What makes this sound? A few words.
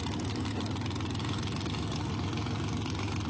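truck engine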